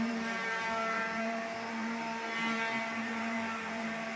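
Electric drywall sanding machine's motor running with a steady hum.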